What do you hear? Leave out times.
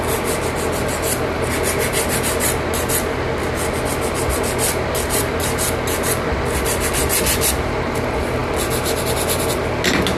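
Hand-held nail file rasping back and forth along the edges of long painted artificial nails, in runs of quick strokes with short pauses between them, over a steady low hum.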